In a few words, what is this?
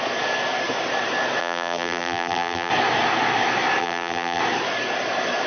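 hair dryer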